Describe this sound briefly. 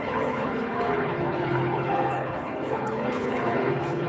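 A ring of twelve church bells rung in changes, heard from the ringing chamber below: an unbroken stream of bell strokes in rows that fall in pitch from the highest bell to the lowest, over and over.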